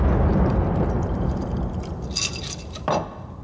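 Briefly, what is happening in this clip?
Glass cocktail shaker and martini glass handled.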